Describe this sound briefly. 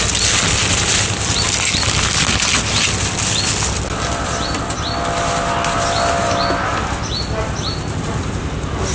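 Rustling and clatter of wild palm fruit being handled in a plastic colander and cut with a knife, with a couple of sharp knocks.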